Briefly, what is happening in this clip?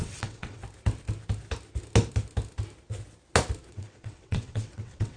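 Hands patting and pressing a ball of brioche dough flat against a kitchen worktop.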